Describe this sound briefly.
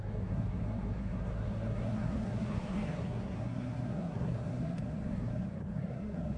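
Steady engine and road noise inside the cabin of a Toyota van driving along a paved road at an even speed.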